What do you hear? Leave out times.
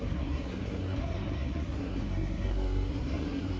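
A long string of autorack freight cars rolling past, a steady rumble of steel wheels on the rails.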